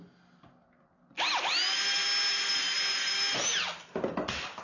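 Power drill with a hole saw boring through a wooden board: the motor spins up about one and a half seconds in, runs at a loud steady whine for about two seconds, rises briefly in pitch and stops, followed by a few knocks. The user judges the hole saw worn and due for replacement.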